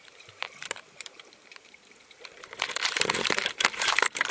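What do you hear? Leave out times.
Water sound picked up by an underwater camera.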